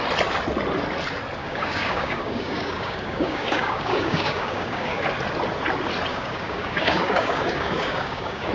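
Water sloshing and splashing as legs wade through a river, in irregular surges about one or two a second.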